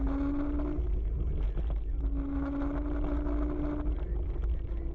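Wind buffeting the microphone of a camera riding on a moving Kaabo Wolf King GT electric scooter: a heavy, steady low rumble. A pitched hum rises slightly in pitch and comes and goes twice, about a second in and again about two seconds later.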